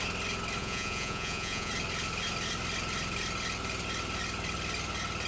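Dredge pump engine running steadily at speed, with a constant high whine over the engine note. The sound drops off suddenly at the very end.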